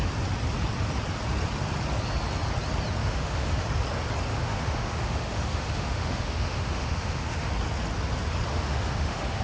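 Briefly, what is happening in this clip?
Riverside ambience: a steady rush of gently flowing river water under a low rumble.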